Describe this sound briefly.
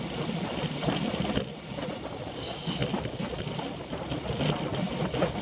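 Riding noise from a road bicycle picked up by a bike-mounted action camera: steady wind buffeting on the microphone with tyre and road rumble and rattle through the mount.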